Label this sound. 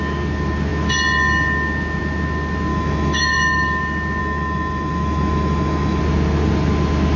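bell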